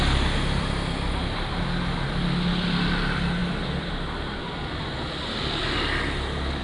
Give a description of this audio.
Walking in the market, Traffic sound, Vendors, motorcycle